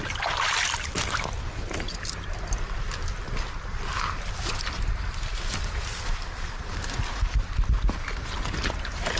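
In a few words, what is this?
water splashing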